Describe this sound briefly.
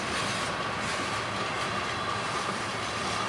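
Freight train passing.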